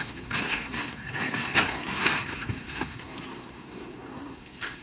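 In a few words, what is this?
cooking handling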